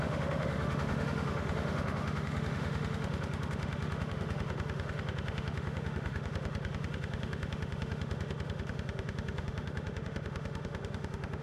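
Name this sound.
tractor engine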